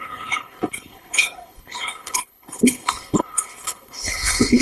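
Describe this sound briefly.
Irregular light metallic clinks and clicks, some with a short ring, as small metal hardware is handled.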